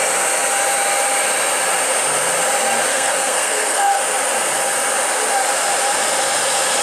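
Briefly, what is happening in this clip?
CNC mill spindle running at high speed with a steady high whine and loud whirring hiss as a small end mill cuts a carbon fibre sheet. Lower motor tones glide up and down in pitch again and again as the axes speed up and slow down.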